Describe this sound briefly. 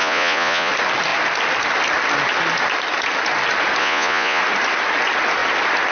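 Sustained applause from a large audience of legislators filling a big chamber.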